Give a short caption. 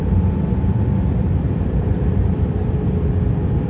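Cabin noise inside an Airbus A319 in flight on the approach: the steady roar of the airflow and the turbofan engines.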